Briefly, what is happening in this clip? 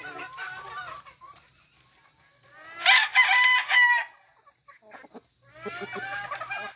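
Chickens clucking in short, arching calls.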